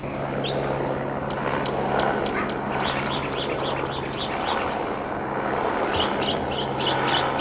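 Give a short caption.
Small birds chirping: short repeated high chirps.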